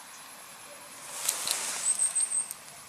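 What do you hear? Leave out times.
Water splashing and churning at the surface close to the microphone, in two bouts.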